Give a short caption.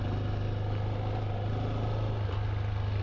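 Motorcycle engine running steadily while riding.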